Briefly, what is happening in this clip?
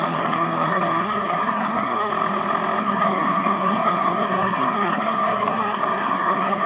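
BMW S1000RR's inline-four engine running steadily at low revs while the bike creeps along at walking pace.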